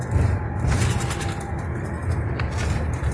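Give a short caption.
Moving road vehicle heard from inside its cabin: a steady low rumble of engine and road noise, with brief louder swells of hiss now and then.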